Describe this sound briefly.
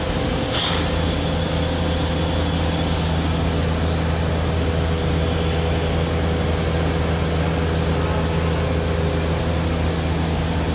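Automatic tool-change CNC wood router running: steady machine noise with several held tones.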